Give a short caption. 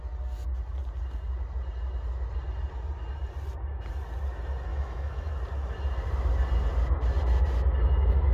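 Canadian Pacific diesel locomotive 8606 running light.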